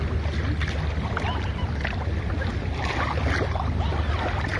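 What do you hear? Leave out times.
Steady wind rumble on the microphone, with small waves lapping at the sandy shore of a calm sea.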